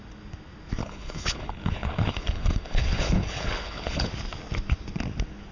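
Handling noise from a camera being carried and moved about: irregular knocks, taps and rustling, busiest from about a second in to near the end.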